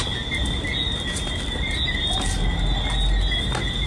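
Crickets chirring steadily at night in one continuous high-pitched tone, with a few faint taps scattered through it.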